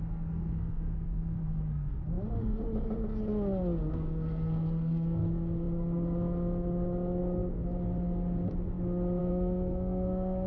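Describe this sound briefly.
Car engine heard from inside the cabin, pulling steadily under acceleration.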